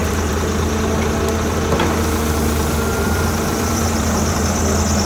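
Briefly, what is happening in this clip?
Diesel engine of a CAT hydraulic excavator running steadily while it loads rock into a dump truck.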